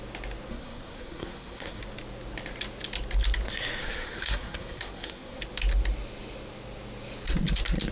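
Typing on a computer keyboard: faint, scattered key clicks, with a few dull thumps in between.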